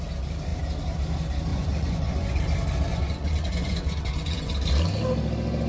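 Lifted Jeep CJ-7's engine running loudly as it pulls away and drives off, its note shifting about four and a half seconds in.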